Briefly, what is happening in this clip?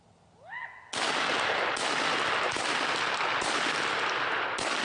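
A rapid, uneven series of about six gunshots from a hunter's long gun, fired at a running buck.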